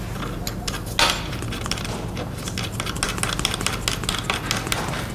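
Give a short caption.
Scattered small metallic clicks and clinks of a router bit being fitted into a plunge router's collet and worked with a wrench.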